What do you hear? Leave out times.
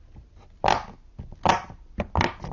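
Silicone pop-it fidget toy bubbles pressed in one at a time, each giving a sharp pop.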